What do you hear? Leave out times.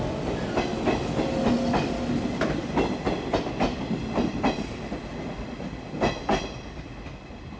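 JR 107 series electric train running past along the platform, its wheels clattering over rail joints in a quick run of clicks.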